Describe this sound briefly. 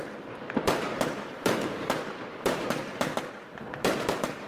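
Hydra series firework cakes firing a rapid barrage.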